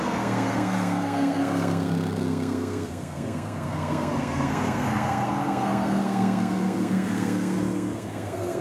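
Racing car engines running hard on track, several at once, their pitch sliding down and rising again as the cars pass and change speed.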